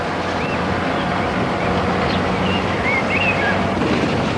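Car driving steadily along a road: even engine and road noise with a low hum.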